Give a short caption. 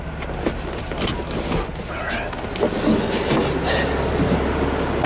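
Truck engine idling with a low, steady hum, with scattered clicks and knocks of handling inside the cab.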